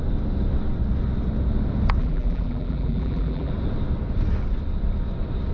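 Steady low rumble of a moving bus heard from inside the cabin: engine and road noise, with a single short click about two seconds in.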